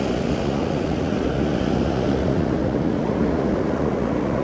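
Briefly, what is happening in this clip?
Ocean surf washing onto the beach, with wind buffeting the microphone.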